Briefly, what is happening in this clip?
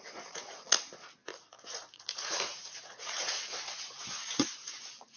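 Shrink wrap being torn and crinkled off a cardboard Panini Prizm Football mega box, with sharp clicks and rustles as the box is handled.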